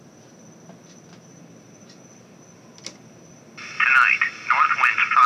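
Bearcat 101 scanner radio scanning with its audio squelched: faint hiss and a thin steady high whine. About three and a half seconds in, it stops on a channel and a received voice comes through its speaker, thin and telephone-like.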